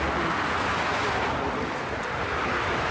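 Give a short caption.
Street traffic.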